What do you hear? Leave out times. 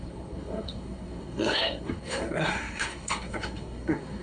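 Sauce squirting and sputtering from a plastic squeeze bottle in several short, burp-like bursts.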